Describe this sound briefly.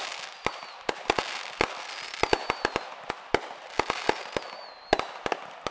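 New Year fireworks and firecrackers going off all around.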